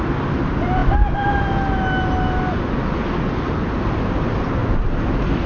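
A rooster crows once, about half a second in: a couple of short rising notes, then a long held note lasting nearly two seconds. Under it is a steady low rumble.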